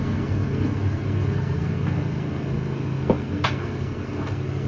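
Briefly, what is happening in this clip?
Scattered sharp clicks and knocks of hand tools and plastic and rubber parts as the intake boot is pried off a dirt bike's throttle body.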